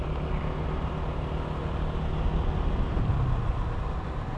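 Motorcycle ridden at a steady cruise, heard from the rider's own bike: a low, even engine note under constant wind and road noise.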